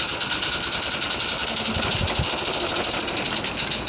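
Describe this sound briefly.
Live-steam garden-scale locomotive, a Roundhouse Lady Anne, chuffing in a rapid, even rhythm as it runs under steam hauling a train of wagons.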